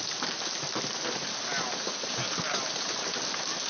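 Heavy hailstorm: a dense, steady hiss of hail coming down, with many sharp cracks of large hailstones striking the ground and hard surfaces.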